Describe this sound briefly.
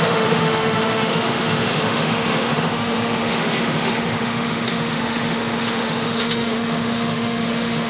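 John Deere compact tractor running steadily under load, driving a Vogel-Noot MasterCut TK 180 flail mulcher through tall grass.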